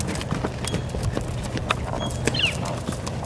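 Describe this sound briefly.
Hoofbeats of a ridden horse moving around a dirt arena, a run of irregular strikes throughout.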